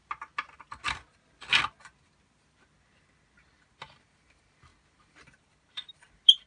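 Hard plastic droid parts and a small screw being handled and fitted together. Short rubbing and scraping clicks come in the first two seconds, then a few sharp little clicks near the end.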